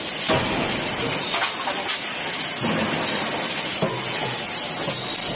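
C92K-series 125 kJ CNC fully hydraulic closed die forging hammer striking a red-hot cross-shaft billet in the die. There is a sharp blow about half a second in and a smaller one around three and a half seconds in, over steady, even forge-shop noise.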